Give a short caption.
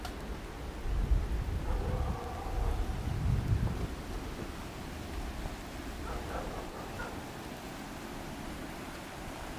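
Wind buffeting a phone microphone in a few short, low rumbles over a steady wash of outdoor noise, with faint voices now and then.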